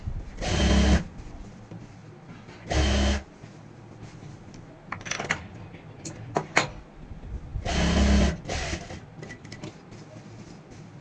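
Industrial sewing machine stitching cloth in three short runs of about half a second each, with a few sharp clicks from handling the fabric between the second and third runs.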